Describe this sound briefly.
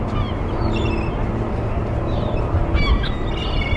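Birds calling in short, repeated calls, several overlapping, over a steady low background rumble.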